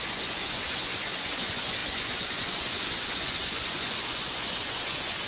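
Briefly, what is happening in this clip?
Steady high hiss of a simulated Nano 2000 metallographic polisher, its spinning wheel running with a metal specimen held against it during a polishing phase.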